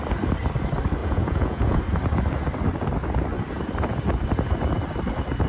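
Bajaj CT 100 motorcycle ridden at a steady speed: wind rumbling on the microphone over the running of its small single-cylinder engine.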